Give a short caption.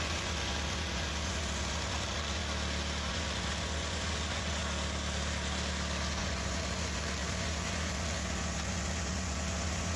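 Engine-driven finger millet threshing machine running steadily while it crushes the grain.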